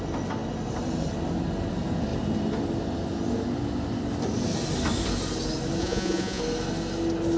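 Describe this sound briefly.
Hitachi EX120-1 excavator heard from inside its cab, its diesel engine working steadily under load as the bucket digs and dumps mud. A few sharp clanks from the bucket and arm stand out over the engine.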